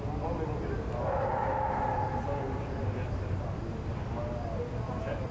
"Terrace at night with student’s voices and barking Lucy in the time of COVID19" Soundscape
Chapter CLXXVIII of Ascolto il tuo cuore, città. I listen to your heart, city
Friday July 16th 2021. Fixed position on an internal terrace at San Salvario district Turin, About than one year and four months after emergency disposition due to the epidemic of COVID19.
Start at 11:22 p.m. end at 9:24 p.m. duration of recording 13'36'', sunset time at 09:20.